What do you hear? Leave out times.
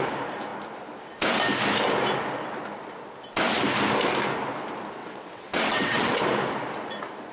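.303 Lee Enfield bolt-action rifle fired rapidly at a steel gong.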